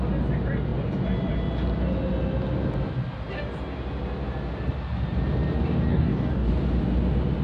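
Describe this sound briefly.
Loud Volvo B10M single-decker bus heard from on board: its underfloor diesel runs under load with a steady rumble, and a faint whine slowly rises and falls in pitch as the bus picks up speed and changes gear.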